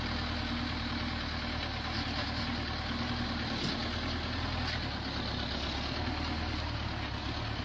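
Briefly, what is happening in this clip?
Large engine running steadily.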